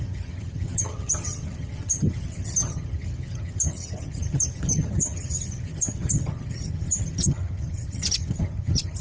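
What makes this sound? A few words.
sunbird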